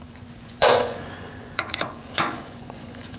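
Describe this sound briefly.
Hex key clinking and snapping against the steel M6 screws and bracket of a metal lathe as the screws are worked loose.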